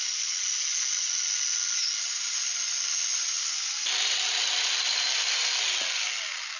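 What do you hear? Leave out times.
Angle grinder fitted with a chainsaw adapter, its chain sawing through a log.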